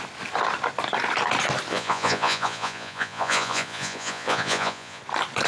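Hand rummaging in a striped bag of small beauty-product samples, with irregular rustling and crinkling of bag and packets and light clicks as items are moved about.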